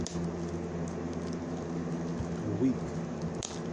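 Plastic shrink-wrap on a cologne box crinkling as it is cut and worked loose, in a few short crackles, the loudest near the end, over a steady room hum.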